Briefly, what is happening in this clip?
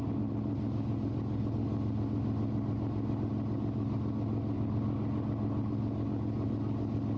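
Steady engine drone of a lake cruise boat heard on board, a low hum of several tones over a rush of wind and water.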